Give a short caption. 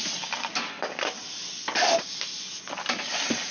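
Pneumatic pop rivet gun being handled on its compressed-air line.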